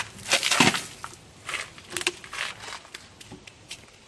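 A thin plastic water bottle, just slashed through by a knife, hits the ground with a sudden crack, then its plastic crackles and crinkles in a run of bursts, loudest about a second in, dying away to scattered clicks.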